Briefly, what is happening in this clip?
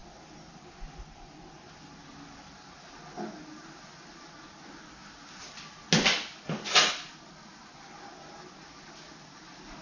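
Mostly quiet room tone broken by a few brief, hissy handling noises.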